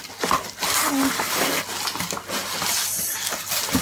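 Bubble wrap and cardboard rustling and crinkling as boxed figures are pulled out of a packed shipping box, with a sharp click about half a second in.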